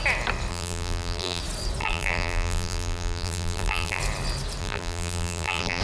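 A forest animal's short, sharp call, repeated about every two seconds, over faint high chirping. Near the end a steady high insect drone takes over.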